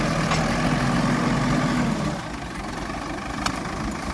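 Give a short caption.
Tractor engine running and driving a PTO-mounted post-hole auger as it bores into the soil.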